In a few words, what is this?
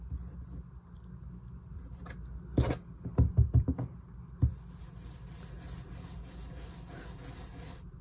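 blending brush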